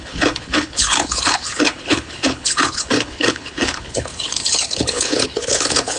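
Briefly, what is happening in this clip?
Hard ice being chewed close to the microphone.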